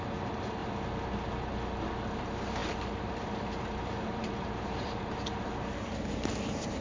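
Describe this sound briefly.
Mercedes-Benz Citaro C2 city bus standing with its engine idling steadily.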